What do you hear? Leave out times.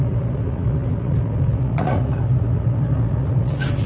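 Raw rice sizzling as it is stir-fried in hot oil in a pot.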